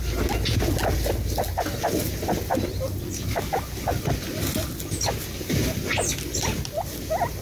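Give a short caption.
Francolins pecking seed off a wooden stump: many faint, irregular taps and clicks of beaks and feet.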